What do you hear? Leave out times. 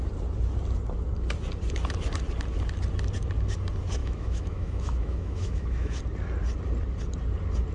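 Steady low outdoor rumble by the sea.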